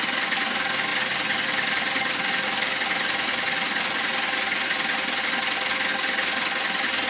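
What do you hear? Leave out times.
SYZG wheel loader's diesel engine running steadily on a test run after servicing.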